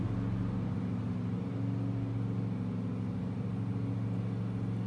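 Steady low mechanical hum from a running motor, unchanging throughout.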